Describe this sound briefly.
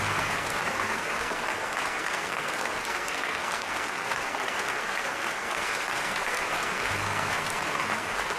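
The orchestra's last chord dies away into a brief hush.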